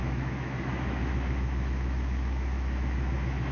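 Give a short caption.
Heavy machinery engine running steadily: a low drone with an even hiss above it.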